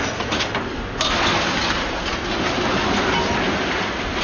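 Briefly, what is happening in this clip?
Scrap metal clattering and scraping with many irregular knocks, as tangled aluminum and sheet steel are dragged out of a truck bed and thrown onto a scrap pile, over a steady low machine hum.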